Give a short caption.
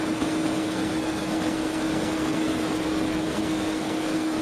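Jakob Müller label looms weaving woven labels.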